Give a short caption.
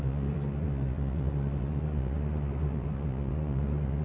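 Marine diesel engines of harbour work vessels running steadily: a low, even rumble with a faint steady hum above it.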